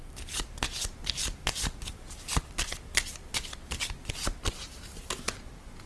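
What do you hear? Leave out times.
A deck of tarot cards being shuffled in the hands.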